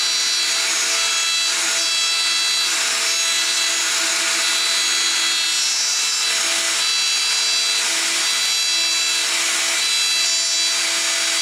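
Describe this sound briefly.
Festool router, mounted upside down, running at speed while its bit cuts a plywood disc: a steady whine over rough cutting noise.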